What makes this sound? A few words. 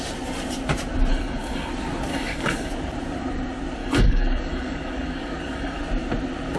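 car door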